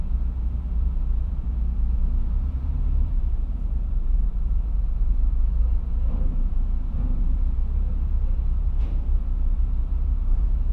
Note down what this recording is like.
Kennecraig to Port Ellen ferry to Islay ... disembarking ... lavalier mics clipped to baseball cap ...